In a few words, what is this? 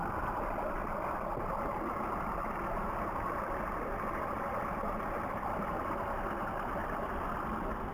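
brook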